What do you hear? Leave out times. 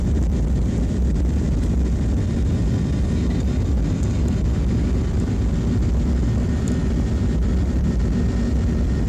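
Jet engines of a Southwest Boeing 737, heard from inside the cabin, spooling up to take-off thrust.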